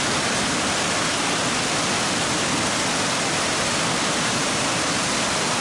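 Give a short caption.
Waterfall and cascading stream.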